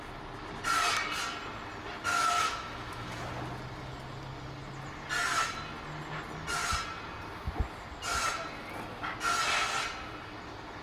Liebethaler Grund, Pirna, Deutschland - Sawing wood on circular saw
everyday village noise, Sawing wood on circular saw